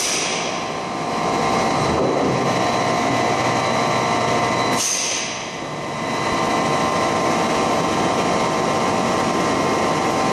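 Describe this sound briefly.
Large extrusion blow moulding machine running.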